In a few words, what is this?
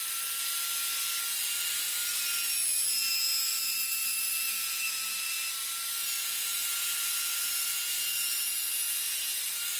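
router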